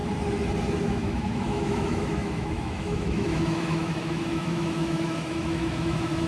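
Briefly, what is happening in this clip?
A Sydney Trains Millennium electric train running through the station without stopping.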